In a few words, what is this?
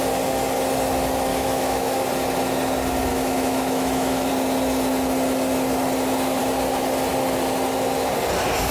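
shop vac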